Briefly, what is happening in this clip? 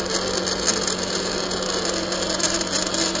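Manual lathe running with a steady hum while a single-point tool cuts threads into a brass bolt.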